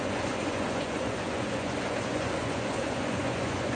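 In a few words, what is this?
rain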